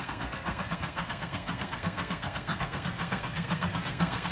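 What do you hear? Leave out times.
Ex-GWR pannier tank steam locomotive 9681 working hard as it hauls a train of wagons toward the listener. Its quick, even exhaust beats grow steadily louder as it draws near.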